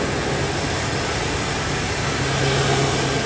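Steady hiss of background noise, joined about two seconds in by the low, even hum of a running engine.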